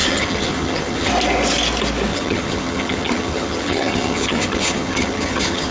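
Light clicks and taps of a toaster's plastic control housing and circuit board being handled and turned over, with a couple of sharper clicks right at the start.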